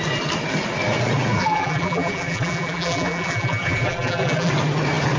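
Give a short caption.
Water pouring and splashing in a bucket bath, scooped with a plastic dipper from a basin.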